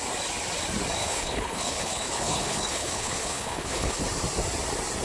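Steady outdoor wind noise over open rice paddies, with a faint, high, evenly repeated chirp during the first half.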